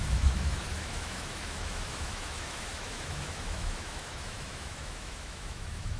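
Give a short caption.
Thunderstorm: steady rain hiss with several rolls of low thunder rumbling through it.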